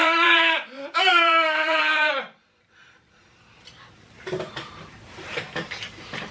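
A man wailing: two long, high cries, each about a second and a half, the second falling in pitch at its end. Faint scattered clicks and rustles follow.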